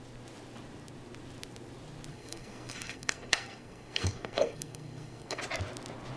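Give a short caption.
Hands handling small keyboard parts at a workbench: irregular light clicks, taps and rustles, a dozen or so spread unevenly, over a faint steady hum.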